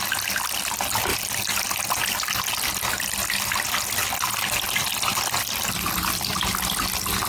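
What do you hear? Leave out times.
Homemade plastic-bottle fountain running: thin streams of water from straw spouts splashing and trickling steadily into a water-filled plastic basin, with many small drop splashes.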